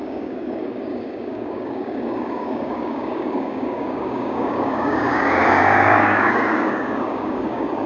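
Motor engine noise: a steady rumble that swells louder about five and a half seconds in and then eases back.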